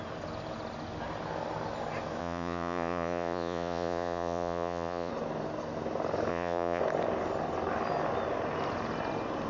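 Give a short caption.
Several light military turbine helicopters flying past in formation.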